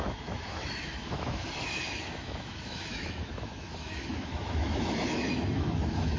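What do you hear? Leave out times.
Norfolk Southern double-stack intermodal train rolling past at track level.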